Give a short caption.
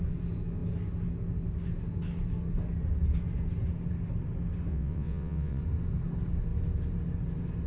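Alstom Citadis 402 tram running, heard from the driver's cab.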